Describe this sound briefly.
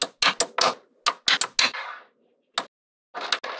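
Small neodymium magnetic balls clicking as they snap onto one another, in quick irregular runs of sharp clicks. Softer rattling of balls shifting against each other fills the gaps between the runs.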